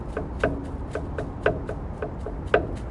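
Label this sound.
stones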